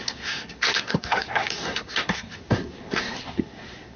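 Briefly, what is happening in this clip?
Small plastic LEGO bricks clicking and rattling as they are picked out of a loose pile and pressed together, with paper rustling from the instruction booklet being handled.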